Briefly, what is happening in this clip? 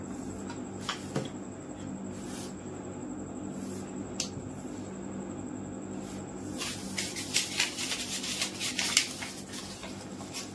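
Hands working small plastic parts.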